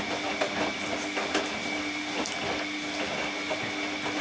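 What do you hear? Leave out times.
A machine running, with a steady high whine and a low hum that pulses on and off at an even pace.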